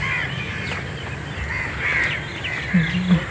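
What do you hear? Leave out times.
Open-air park ambience with birds calling faintly in the background.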